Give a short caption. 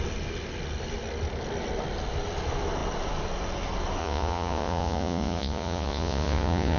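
Road traffic: motor vehicle engines running and passing over a steady road noise.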